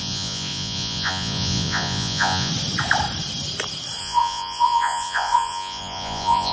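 Night chorus of crickets and other insects, a steady high trill. Short falling chirps repeat in the first half, and a quick run of short, even notes comes in about four and a half seconds in.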